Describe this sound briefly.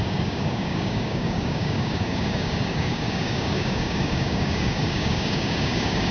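Ocean surf breaking on a sandy beach, a steady rush of white water, with wind on the microphone.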